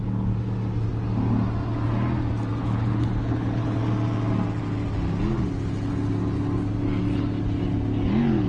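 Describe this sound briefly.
Offshore racing powerboat engines running at speed with a steady drone. Several times the pitch briefly jumps up and drops back, the engines revving as the hull leaps the chop and the propellers lift clear of the water.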